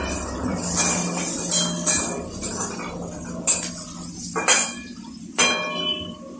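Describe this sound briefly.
Metal spatula and spoon clinking and scraping against a metal cooking pan and a steel grinder jar: a string of about ten sharp metallic clinks, some ringing briefly.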